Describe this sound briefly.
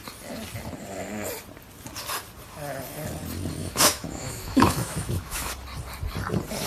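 Pug making short, low grumbling growls in bouts as it paws at a person's hand.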